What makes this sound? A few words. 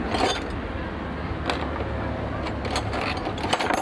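hand tools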